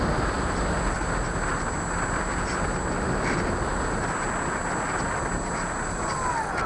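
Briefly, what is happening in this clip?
RC airplane's nose-mounted propeller and motor running, with wind rushing over the onboard camera, as the plane lifts off from grass and climbs into a steep bank.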